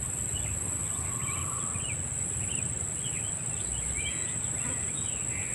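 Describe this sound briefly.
Steady, high-pitched chorus of crickets and other insects, with faint scattered chirps over it.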